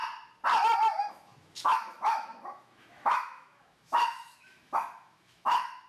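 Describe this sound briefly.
Very young Maltese–Shih Tzu puppies whimpering.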